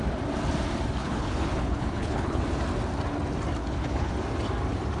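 Steady wind noise on the microphone over the rush of water from a boat under way.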